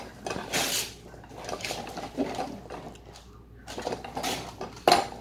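Gift wrapping paper being torn and rustled in several short rips, with light knocks and clatter in between.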